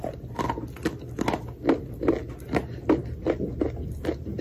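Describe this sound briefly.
Close-up crunching of chalk coated in wet clay paste being bitten and chewed: a dense, irregular run of short, crisp crunches with wet chewing between them.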